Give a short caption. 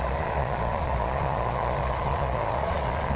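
Container wagons of a long freight train rolling past: a steady rumble of steel wheels on rail.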